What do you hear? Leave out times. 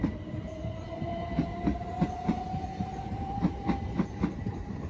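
Southern Class 377 Electrostar electric multiple unit pulling out and accelerating past.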